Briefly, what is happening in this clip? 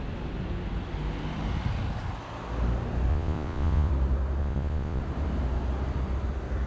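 Street traffic: a vehicle goes by.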